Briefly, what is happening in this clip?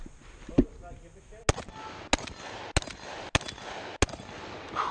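Pump shotgun being reloaded by hand from its side-saddle shell carrier: a run of sharp clicks and snaps as shells are pushed into the tube magazine, with gunshots going off on the range.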